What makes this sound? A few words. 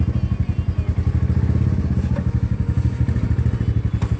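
motorcycle engine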